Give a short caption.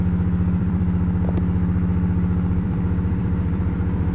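An engine running steadily at a constant speed, a low unchanging hum.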